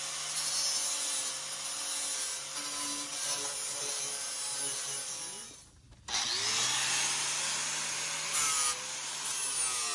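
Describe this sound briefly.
Angle grinder with a flap disc grinding the cut sheet-steel edge of a van's rear wheel arch. The motor whine dips in pitch as the disc bites into the metal.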